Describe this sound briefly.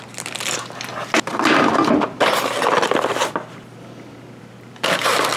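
Plastic packaging crinkling and tearing as a small bag of gate-mounting hardware is handled and opened.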